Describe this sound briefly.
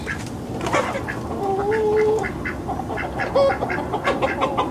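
Chickens clucking and calling, with scattered short clicks and knocks.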